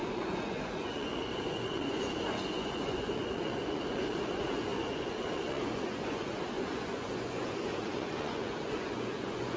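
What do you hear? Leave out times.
R160A subway train pulling into an underground station: the wheels rumble on the rails as the cars slow, with thin high wheel and brake squeals coming and going.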